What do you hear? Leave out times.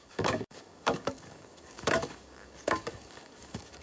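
A hatchet is driven with a wooden baton into a thin upright pole on a chopping block, splitting it lengthwise into boards.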